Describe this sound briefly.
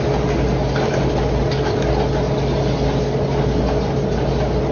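Ground pork cooking in a frying pan on the stove, a faint steady sizzle over a constant low hum, with a few light clicks of a utensil against the pan.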